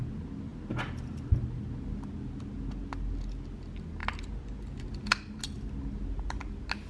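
Small precision screwdriver clicking and ticking against the plastic earcup and its tiny screws as a Logitech H800 headset is screwed back together: scattered sharp clicks, irregularly spaced.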